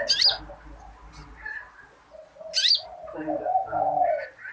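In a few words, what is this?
songbird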